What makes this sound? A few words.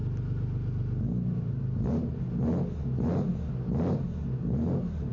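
car exhaust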